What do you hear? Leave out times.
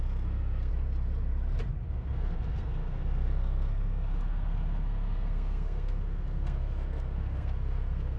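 Heavy truck's diesel engine running at low speed while the truck creeps forward, heard from inside the cab as a steady low drone.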